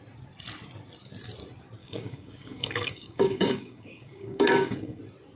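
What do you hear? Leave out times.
Spatula stirring shredded meat in broth in a pot: liquid sloshing.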